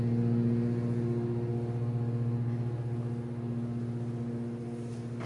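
A steady low hum with a few evenly spaced overtones, unchanging throughout, like a household appliance or electrical hum, with a faint brief rustle near the end.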